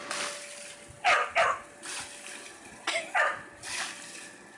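Small dog barking in quick pairs, twice, over the steady hiss of water spraying from an inflatable water slide.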